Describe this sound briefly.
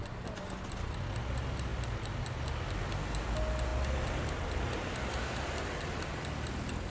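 A clock ticking fast and steadily over a low rumble.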